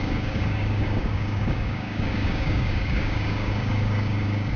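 An engine running steadily on the boat, a constant low drone.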